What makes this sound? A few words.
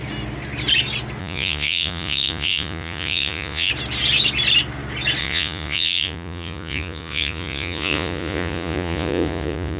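budgerigar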